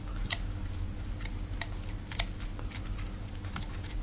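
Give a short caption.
Irregular small plastic clicks and taps from an action-camera housing frame and its plastic mount adapter and thumb screw being handled and fitted together.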